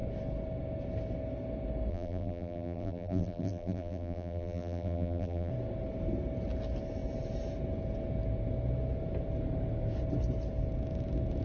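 Car cabin while driving: a steady low engine and road rumble with a constant mid-pitched hum, and a single thump just under three and a half seconds in.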